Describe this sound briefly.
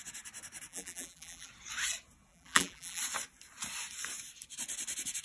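Green wax crayon rubbing on paper in quick back-and-forth strokes, colouring in a leaf, faint.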